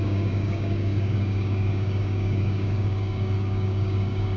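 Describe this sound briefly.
Tractor engine running steadily under load while pulling a tandem disc through the soil, heard from inside the cab as an even, low drone.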